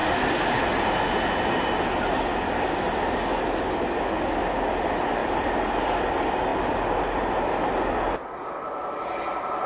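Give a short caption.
Class 66 diesel locomotive passing at the head of a long freight train of covered wagons.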